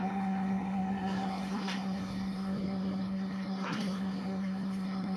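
Steady low hum of the machinery powering a hydraulic pile breaker, running without change, with two faint ticks about two and four seconds in.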